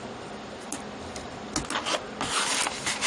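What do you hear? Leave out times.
Adhesive tape being handled and pressed onto a painted canvas: scattered crackles and clicks as the strip is positioned.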